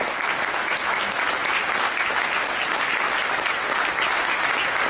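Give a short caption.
Audience applauding.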